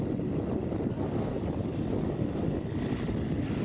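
Engine of a riding rice transplanter running steadily as the machine works, a continuous low rumble without pauses.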